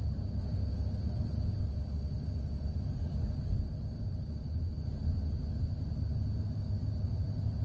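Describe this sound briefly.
Steady low rumble of a car travelling at highway speed, heard from inside: road and engine noise, with a faint steady high whine alongside.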